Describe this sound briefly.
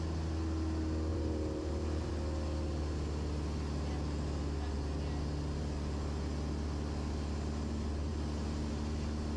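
Single-engine light aircraft's engine and propeller droning steadily, heard inside the cabin in flight.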